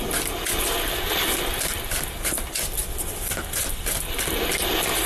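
A deck of tarot cards being shuffled by hand: irregular soft clicks and rustling of cards against each other.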